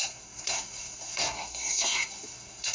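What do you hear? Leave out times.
Metal spoon stirring a moist, oil-dressed couscous salad in a glass jug.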